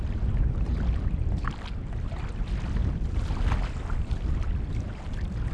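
Wind buffeting an outdoor microphone: a steady, uneven low rumble, with a few faint short higher sounds over it.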